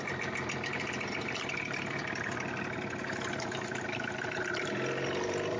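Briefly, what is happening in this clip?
Yamaha 15 hp Enduro two-stroke outboard motor running steadily, driving the dinghy under way.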